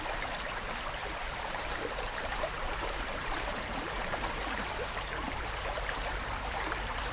Among the trees along the gently flowing Caol stream behind the Russagh Mill Hostel, Skibbereen.
Recorded onto a Zoom H5 with an Audio Technica AT2022 on a Joby Gorillapod wrapped around a tree.